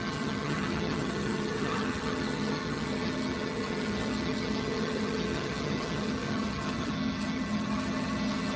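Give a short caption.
Hydraulic scrap metal baler's power unit running with a steady hum: a low tone with a higher one above it, over a machine whir.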